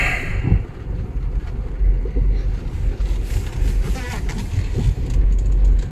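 Mazda 6 idling in reverse, heard from inside the cabin as a steady low rumble, with a brief hiss in the first half-second.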